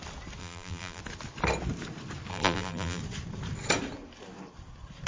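Bulls moving about in a corral: a handful of sharp knocks, spread about a second apart, over a low rumble.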